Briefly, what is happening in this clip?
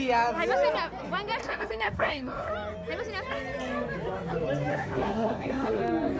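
Several people talking over one another at once: lively overlapping chatter from a group.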